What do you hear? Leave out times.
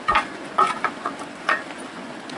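Light knocks, clatters and rustles of sticks and debris being picked up, handled and tossed aside on a dirt path.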